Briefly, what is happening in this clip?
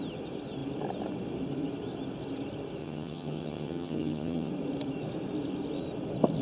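Open-field ambience.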